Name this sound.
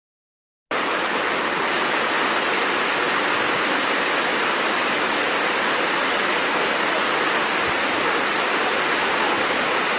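waterfall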